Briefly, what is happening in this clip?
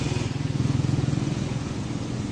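Motorcycle engine running steadily while riding along a flooded street.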